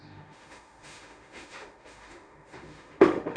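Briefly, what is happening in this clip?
Kitchen utensils and dishes clinking and knocking, a spoon or spatula against a bowl and pan.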